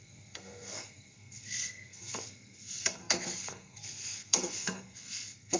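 Plastic spatula scraping and tapping against a non-stick frying pan as a paratha is pushed round the pan. The strokes start about half a second in, with a few sharper knocks in the second half.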